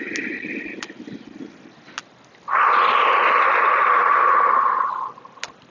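A woman breathing in time with slow arm sweeps: a faint inhale at the start, then a longer, louder audible exhale of about two and a half seconds, starting about three seconds in.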